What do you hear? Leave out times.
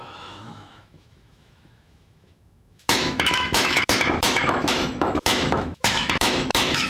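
Sledgehammer blows in rapid succession on a cast aluminum heating plate resting on a cast iron plate, with sharp metallic clanks and ringing.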